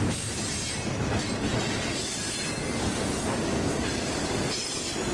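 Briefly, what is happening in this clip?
Freight cars of a passing train rolling by close at hand: steel wheels rumble steadily on the rails, with repeated clacks as the wheels cross rail joints.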